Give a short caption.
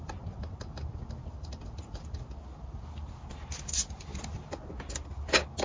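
Irregular clicks, taps and scrapes of hand tools and small metal parts being handled during assembly work, over a steady low hum.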